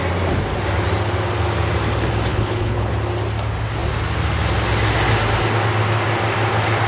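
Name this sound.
bulldozer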